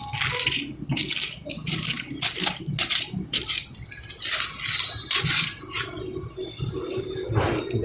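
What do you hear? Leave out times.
Soil being dug and scraped away around an ube (purple yam) tuber with a hand tool: irregular short scraping strokes.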